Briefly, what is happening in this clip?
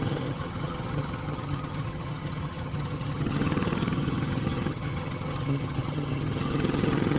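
Kawasaki W1 Special's OHV vertical-twin engine running quietly at idle.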